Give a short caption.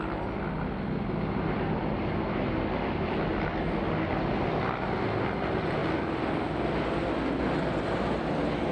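Three military helicopters flying over in formation.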